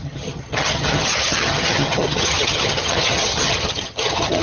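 Plastic packaging bag crinkling and rustling as clothing is handled and unwrapped, starting about a second in.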